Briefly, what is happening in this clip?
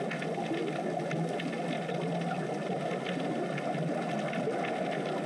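Underwater ambience: a steady, dull rush of water noise, with faint scattered clicks and crackles throughout.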